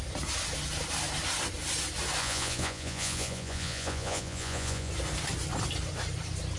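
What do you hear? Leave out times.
Rubber rain boots being pulled on and stepped into on a dirt floor: soft rubbing and scuffing with scattered light knocks and clicks over a faint low background rumble.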